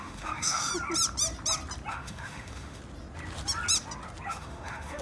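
Black Labrador retriever whining in short, high-pitched squeaky calls, in a quick run about a second in and again near four seconds in, excited during play.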